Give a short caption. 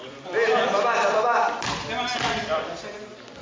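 Men's voices talking and calling in an echoing sports hall, with a few sharp knocks on the hard floor.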